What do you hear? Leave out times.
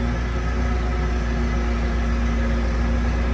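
A steady mechanical hum, like an idling engine, with several held tones.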